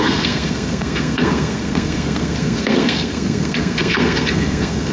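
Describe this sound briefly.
Tennis ball struck back and forth by rackets in a rally on a hard court.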